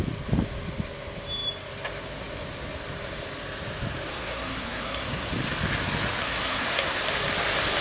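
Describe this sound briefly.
Land Rover Discovery II driving slowly down a slickrock slope, its engine and tyres growing steadily louder as it comes closer.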